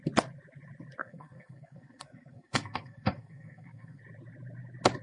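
Scattered single clicks of a computer keyboard and mouse as coordinates are typed in, about eight in all at an uneven pace, the loudest near the end, over a faint steady hum.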